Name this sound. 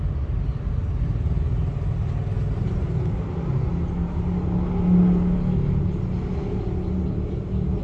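vehicle engine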